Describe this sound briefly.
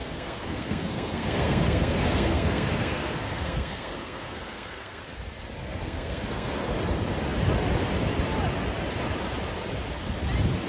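Stormy sea surf breaking and washing up the beach.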